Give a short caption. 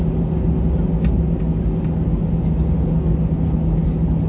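Jet airliner cabin noise while taxiing: the engines at low taxi power give a steady hum with a constant low drone over a rumble, heard from inside the cabin.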